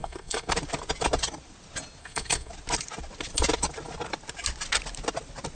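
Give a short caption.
Steel angle and bar pieces clinking and knocking as they are handled and set down on a steel workbench, in scattered short strikes with pauses between.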